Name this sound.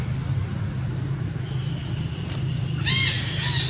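animal call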